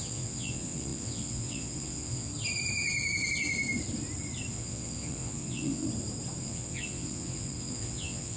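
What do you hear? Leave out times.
Steady high-pitched insect drone.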